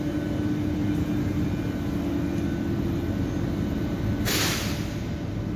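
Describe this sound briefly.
Athens metro train standing at the platform with its doors open.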